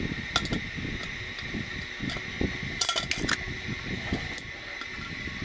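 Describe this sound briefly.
Light metal clinks and knocks as a steel bucket and its wire carrying handle are handled and the handle is worked into a plastic lug on the rim. A faint steady high whine runs underneath.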